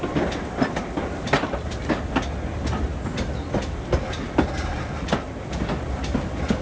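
Steam-hauled train running along the track, its wheels clattering over the rail joints in irregular clicks and knocks over a steady low rumble. The train is headed by GWR 4500-class prairie tank locomotive 4566.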